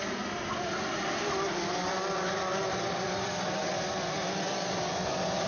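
A pack of racing karts' two-stroke engines running at race speed, several engine notes overlapping and rising and falling in pitch.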